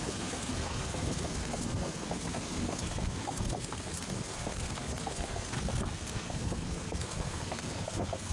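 Horses' hooves beating on a wet dirt trail in a quick, continuous run of strikes, under a steady rushing noise of wind and rain on the microphone.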